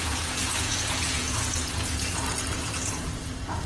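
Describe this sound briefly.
Water poured into a hot pan of frying mushroom masala, hissing as it hits the pan, the hiss slowly easing off.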